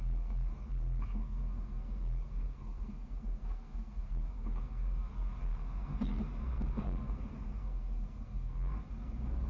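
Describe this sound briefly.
Loud, steady drone from the 2001 Jeep Wrangler TJ's 4.0-litre inline-six engine, running with its muffler removed while the Jeep drives slowly on a sandy trail.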